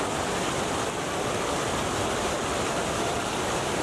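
Fountain jets splashing into a large pool: a steady, even rush of falling water.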